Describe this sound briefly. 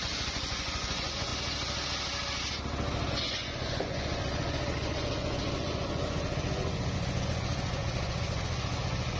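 Homemade engine-driven table circular saw running steadily while its blade rips a log lengthwise.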